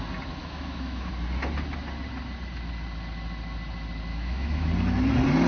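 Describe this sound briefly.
Land Rover Discovery 1 V8 engine labouring under load as it crawls over rocks.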